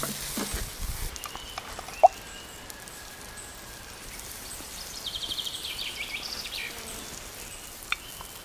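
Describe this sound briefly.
Whole duck sizzling on a charcoal grill.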